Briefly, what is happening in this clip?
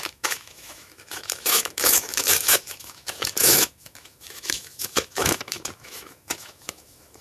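A sticker packet being torn open.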